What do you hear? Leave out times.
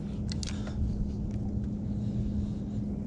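A boat motor running with a steady hum, over a low rumble of wind on the microphone.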